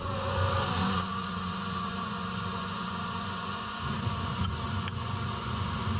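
CNC machining centre drilling screw holes under flood coolant: a steady mix of spindle and cutting noise with the hiss of coolant spray. The sound comes in abruptly just after the start, and a thin high whine joins it about two-thirds of the way through.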